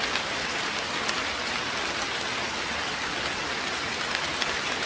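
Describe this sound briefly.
Steady rain falling, an even hiss of rain with scattered small drop ticks.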